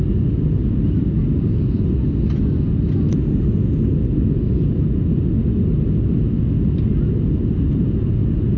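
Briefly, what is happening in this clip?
Steady low rumble of an Airbus A320 in climb, heard inside the passenger cabin: engine drone and airflow noise, unchanging throughout, with a few faint ticks above it.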